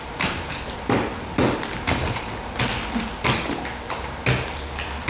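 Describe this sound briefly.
Hands pressing clear adhesive mosaic transfer tape onto ceramic tiles: a string of sharp taps and knocks.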